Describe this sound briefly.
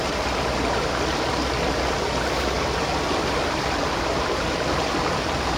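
Shallow mountain river flowing over rocks and pebbles: a steady, unbroken rush of water.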